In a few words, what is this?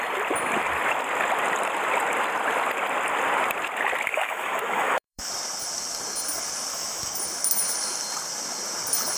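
stream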